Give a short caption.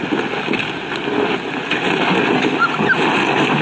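Volkswagen Amarok ute crawling over a steep loose-gravel slope: a low engine rumble with tyres crunching and stones clicking under the wheels.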